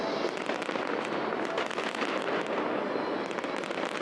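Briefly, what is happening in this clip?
A fireworks display going off without pause: dense crackling and popping from many bursts overlapping.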